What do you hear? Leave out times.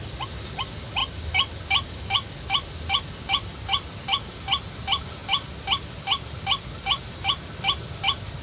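White-breasted waterhen calling.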